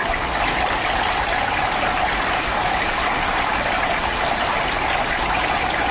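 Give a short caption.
Steady, even background hiss with no distinct events, like running water.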